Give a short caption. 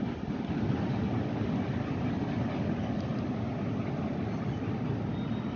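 Steady low rumble of a freight train rolling away after its last car has cleared the crossing.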